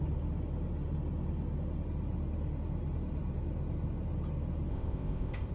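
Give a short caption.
Kubota compact track loader's diesel engine running steadily with a low rumble under load.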